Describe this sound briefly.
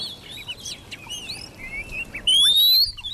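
Female oriental magpie-robin calling.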